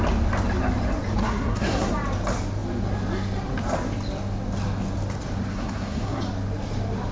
Nova Gorica, Slovenija, Bevkova Knjižnica - Knjižnični Ambient